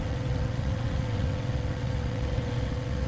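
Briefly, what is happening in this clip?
Boxer 322 stand-on mini skid steer running steadily while it is driven and its bucket is worked, with a steady high whine over the engine note.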